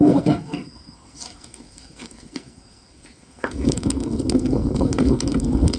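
A metal kettle set down with a few clanks on the iron bars of a wood-fired stove. About three and a half seconds in, a wood fire burning inside the stove's firebox: a steady rush of flame with many sharp crackles.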